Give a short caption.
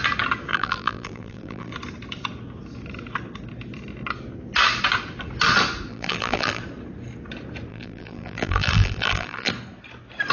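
Hard plastic toy pieces clicking and clattering as a figure and toy train carriages are handled, fitted together and set down on a stone countertop. The clicks come in bursts with short quiet pauses between them.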